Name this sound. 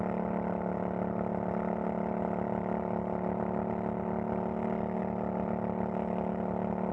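ATV engine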